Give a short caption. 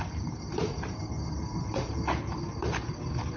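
Badminton rally.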